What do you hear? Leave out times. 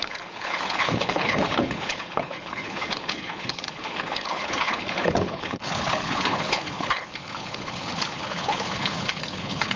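Hailstones pelting down onto a stone terrace and balustrade during a severe hailstorm. It is a dense, continuous clatter of hard clicks over a hiss of falling ice and rain.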